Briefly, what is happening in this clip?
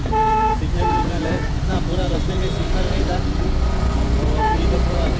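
Road traffic heard from a moving motorcycle: engine noise with several short vehicle horn toots.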